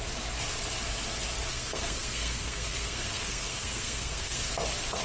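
Sliced onion, sweet peppers and tomato sizzling steadily in hot oil in a non-stick frying pan, with a few light taps of a wooden spoon stirring them, about two seconds in and again near the end.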